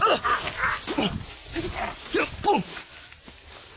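A dog barking in short yelps that drop sharply in pitch, about five of them in the first three seconds, then quieter.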